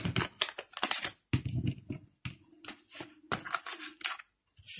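Tarot cards being laid down and slid on a hard tabletop and gathered in the hands: a run of light taps, clicks and brief rustles.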